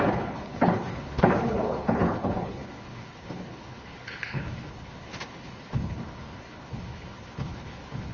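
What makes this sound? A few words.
thump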